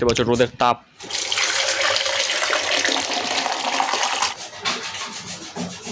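Water running steadily for about three seconds, starting about a second in, followed by a few short scrapes near the end.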